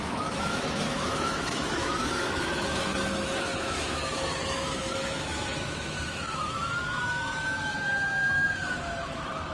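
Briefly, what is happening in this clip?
Several police car sirens wailing at once, their slow rising and falling pitches overlapping and crossing, over a background of vehicle noise.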